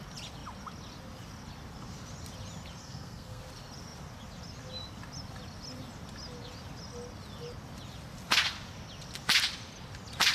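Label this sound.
whip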